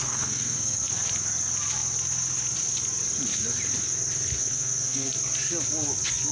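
Insects in the forest canopy keep up a steady high-pitched buzz without a break.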